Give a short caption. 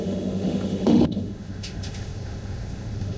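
Flat steel spatula clinking lightly against steel bowl and pan a few times as chopped green chillies are scooped up, over a steady low hum.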